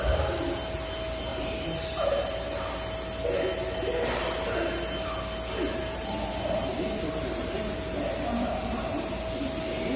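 Elumatec SBZ 150 CNC profile machining centre running, a steady whine over a constant hiss, with a few faint knocks as the spindle head moves over the aluminium profile.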